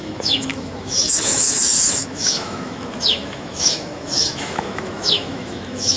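Kitten hissing in two bursts, about one and a half seconds in and again near the end, with short, high, falling chirps repeating about every half second between them.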